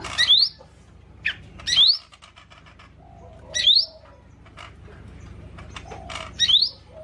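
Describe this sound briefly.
Caged cucak ijo mini, a small green leafbird, calling. It gives about seven loud, short calls, each with a quick upward-sweeping whistle, some of them in close pairs.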